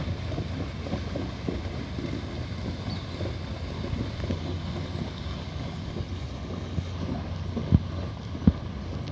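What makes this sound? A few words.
wind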